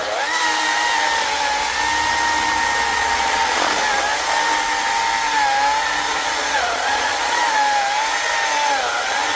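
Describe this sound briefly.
Greenworks 82V battery chainsaw with a 24-inch bar cutting through a large log: a steady electric motor whine with the chain rasping through wood.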